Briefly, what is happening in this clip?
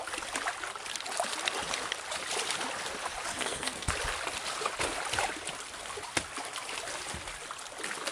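Lake water lapping and splashing against rocks and a wrecked wooden raft, a continuous uneven sloshing that swells and eases.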